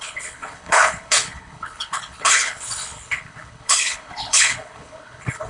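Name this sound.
spatula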